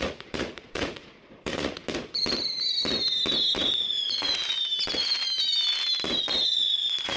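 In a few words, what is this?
fireworks cake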